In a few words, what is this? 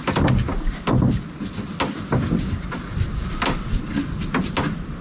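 boat knocks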